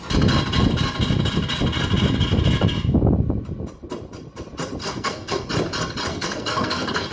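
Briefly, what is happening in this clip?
A lathe tool cutting a large log spinning on a wood lathe. The sound is a steady scraping with a fast, even rhythm of fine strokes, and it breaks off briefly several times.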